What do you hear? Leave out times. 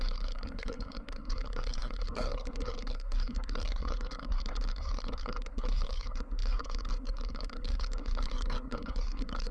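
Steady wind noise rumbling and buffeting on a small action camera's microphone, with a few sharp knocks scattered through it.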